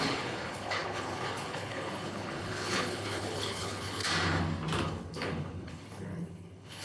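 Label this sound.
lift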